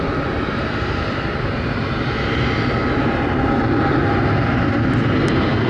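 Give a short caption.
Gulfstream G600 business jet taxiing, its two rear-mounted Pratt & Whitney Canada PW815GA turbofans running at low taxi power.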